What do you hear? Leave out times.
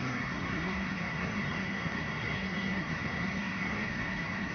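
Refrigeration unit of a −180 °C screen-separating freezer running: a steady hum with a constant thin high whine.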